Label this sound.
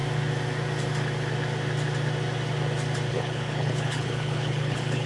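hum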